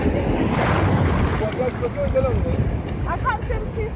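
Shallow sea water sloshing and splashing around a swimming horse, with a brief louder splash about a second in, over steady wind noise on the microphone.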